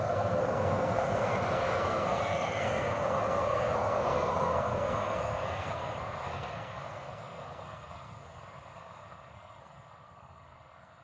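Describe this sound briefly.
A vehicle passing by.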